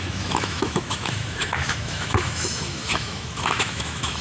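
A basketball knocking a few times, the loudest knock a little over two seconds in, over faint voices.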